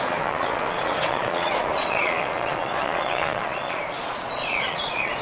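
Small birds chirping and singing with many short, high notes, and a run of falling whistles in the second half, over a faint steady hiss of outdoor background noise.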